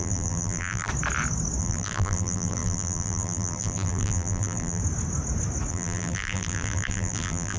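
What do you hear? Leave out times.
Crickets trilling steadily at night in a continuous high chorus, over a low rumble. A few short clicks are scattered through.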